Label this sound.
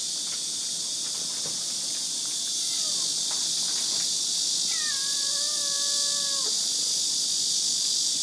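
insects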